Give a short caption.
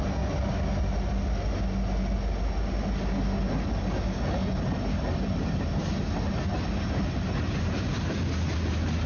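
Diesel-hauled train passing close by.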